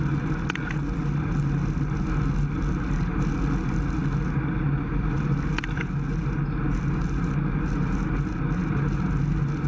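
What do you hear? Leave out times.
Steady wind rush and tyre road noise on a bike-mounted camera microphone, with a road bicycle moving at about 26 mph.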